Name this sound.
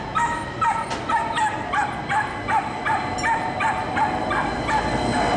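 dog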